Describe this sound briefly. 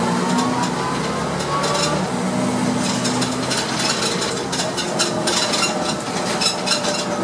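Cabin noise of a Heuliez GX 417 articulated city bus on the move: the drivetrain runs steadily.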